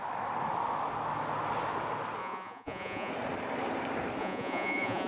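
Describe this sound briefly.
Cars passing at speed one after another, among them classic open sports cars. Each engine swells as it approaches and falls away as it passes.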